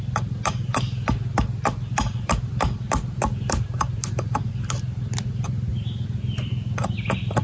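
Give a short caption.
Hatchet chopping into a catalpa spoon billet, roughing out the blank.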